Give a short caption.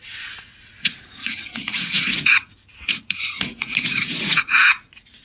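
Steel hex driver bit and a small socket-head screw scraping and clicking against a workbench top, with bursts of scratching and irregular light taps as the screw is nudged, picked up on the bit and set down.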